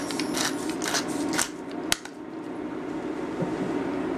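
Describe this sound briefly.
Cashew cheese mixture cooking in a stainless steel saucepan over a steady background hum.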